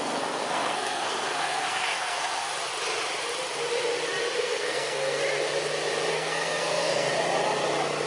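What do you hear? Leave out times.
Steady outdoor background noise, like distant traffic.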